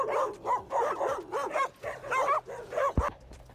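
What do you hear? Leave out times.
A pack of stray dogs barking and yipping over one another in quick, repeated calls.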